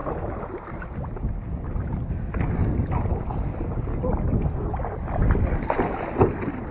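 Double-bladed paddles stroking and splashing in shallow sea water as a tandem kayak is paddled, with wind rumbling on the microphone. There are a few sharper splashes near the end.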